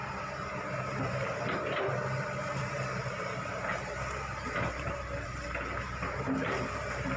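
Hitachi Zaxis 110 hydraulic excavator's diesel engine running steadily under load as the boom swings and the bucket works through palm debris and earth, with sharp knocks about eight times.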